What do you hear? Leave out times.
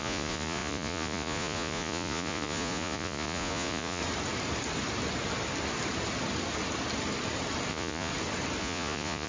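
Steady heavy rain falling on a leafy forest canopy: an even, unbroken hiss of drops on leaves.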